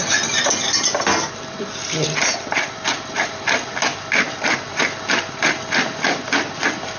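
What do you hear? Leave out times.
Wire whisk beating a cream sauce in a stainless steel saucepan while butter is whisked in, the wires clinking and scraping against the pan.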